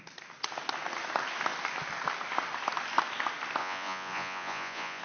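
Audience applauding: a spread of many hand claps that starts about half a second in and thins out near the end.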